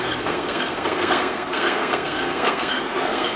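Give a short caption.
Epson dot-matrix printer printing.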